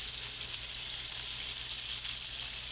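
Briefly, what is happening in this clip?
Raw meatballs sizzling in hot avocado oil and butter in a large skillet over medium-high heat as they sear and brown: a steady hiss flecked with fine crackles.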